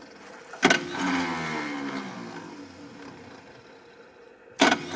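Willys Jeep's starter engaged twice: each time a sharp clunk, about a second in and again near the end, then a whirring whine that falls in pitch and fades.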